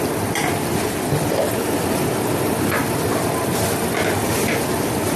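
Tomato and onion masala cooking in a pot, bubbling and sizzling steadily, with a few short sharp clicks scattered through.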